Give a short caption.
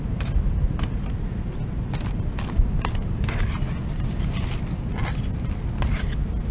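A metal fork scraping and tapping on aluminium foil as food is picked out of it: a string of short, irregular clicks and scrapes over a low steady rumble.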